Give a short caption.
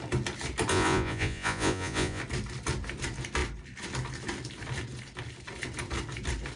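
Screwdriver loosening the screws of a desktop PC's CPU cooler: many light clicks and metal scrapes.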